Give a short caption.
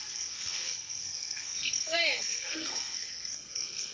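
Steady high-pitched chorus of insects, a continuous shrill band.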